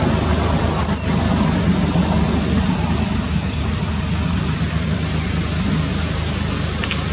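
Steady low outdoor rumble with a few short, high-pitched chirps, the loudest about a second in.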